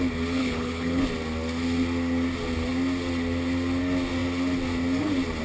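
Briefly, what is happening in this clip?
Jet ski engine running steadily at speed, its pitch dipping briefly and coming straight back up about a dozen times, each time with a thump, as the craft runs over chop.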